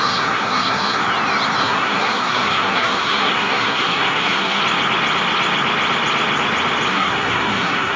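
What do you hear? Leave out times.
Spring birdsong recorded on a phone with an added echo effect.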